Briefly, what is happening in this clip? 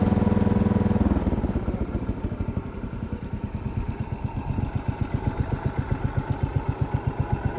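1975 Case 224 garden tractor's single-cylinder engine running at steady speed, powering the wood splitter's hydraulic pump.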